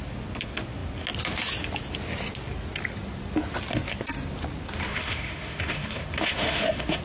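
Scattered light clicks and short crinkly rustles of small handling noises, the loudest a sharp click about three and a half seconds in.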